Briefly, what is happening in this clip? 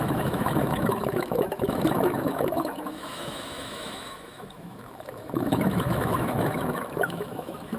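A scuba diver breathing through a regulator underwater.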